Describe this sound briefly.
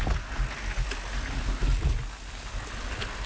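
Wind buffeting the microphone of a camera on a mountain bike riding dirt singletrack, over tyre and bike rattle from the rough trail.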